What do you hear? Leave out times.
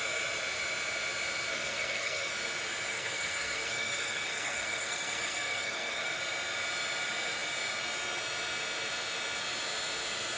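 Craft heat tool running steadily, blowing hot air over crackle paste on paper to dry and crack it: an even whir with a faint steady high whine.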